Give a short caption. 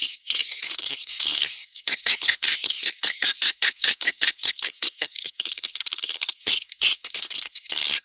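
Recorded swiftlet (walet) lure sound for a swiftlet house, the 'tarik' calling sound mixed with the 'inap' roosting sound: dense, rapid clicking under a steady run of high, repeated twittering chirps.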